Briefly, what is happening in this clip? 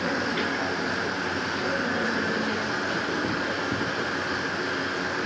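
Steady, even whooshing room noise at a constant level, like a running fan or air-conditioning unit, with no distinct events.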